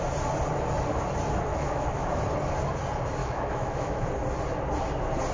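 MTR Tsuen Wan line M-train, an electric multiple unit, running steadily through a tunnel, heard from inside the carriage. The wheel-on-rail and running noise is an even, unbroken sound with no changes.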